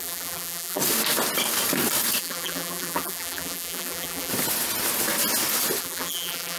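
Young pet rats scurrying over a fabric blanket and around wooden hideouts: soft scrabbling, rustling and light knocks, with a few faint short high peeps.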